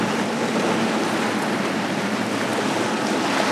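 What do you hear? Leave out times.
Center-console boats running fast on open water: wind buffets the microphone and water rushes off the hulls throughout.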